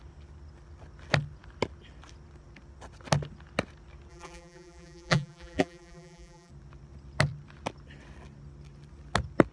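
A baseball thrown and caught in a leather fielder's glove: five sharp smacks about two seconds apart, each followed by a lighter tap about half a second later.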